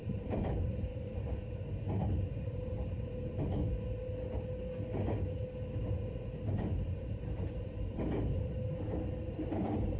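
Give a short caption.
Former Odakyu HiSE Romancecar electric train running at speed, heard from inside the passenger cabin.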